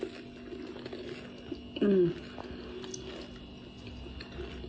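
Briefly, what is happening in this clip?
A person chewing a mouthful of chaat papdi, with soft small mouth clicks throughout.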